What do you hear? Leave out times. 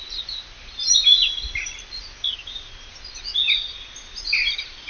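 Small birds chirping and twittering: quick runs of short, high chirps and slurred notes that come in bursts with brief lulls between them.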